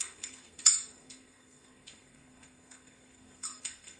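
Metal scent-article dumbbells clinking as a dog noses through the pile. There are two ringing clinks, one about a second in and a smaller one near four seconds, and the dog's claws tick on the hardwood floor at the start.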